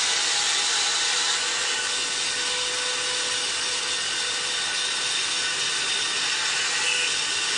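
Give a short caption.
Band saw running and cutting through a thick, curved piece of wood for an armchair frame: a steady machine hum with the hiss of the blade in the wood throughout.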